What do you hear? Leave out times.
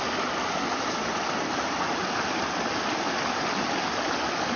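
Shallow river rushing and splashing steadily over rocks in small rapids.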